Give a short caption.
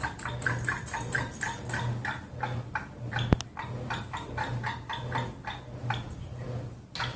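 Rainbow lorikeet making rhythmic sounds.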